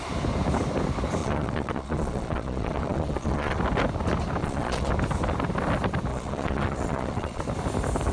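Loud steady rumble of a moving Indian Railways passenger coach, heard from the train itself, with wind on the microphone and repeated sharp clacks of the wheels running over rail joints.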